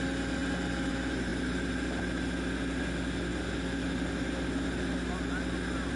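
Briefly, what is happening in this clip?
An engine running steadily with a deep, even hum, and people talking faintly in the background.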